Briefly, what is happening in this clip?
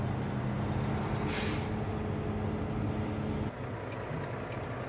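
Volvo 780 semi truck's diesel engine, heard from inside the cab as it pulls across a lot.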